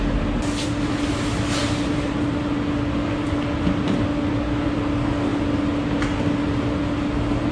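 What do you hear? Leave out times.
A steady machine hum holding one constant tone over a hiss.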